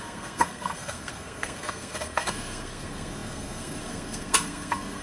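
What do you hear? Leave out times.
Small metal parts of a model steam engine kit clicking and tapping as they are handled and fitted together by hand: a dozen or so scattered light clicks.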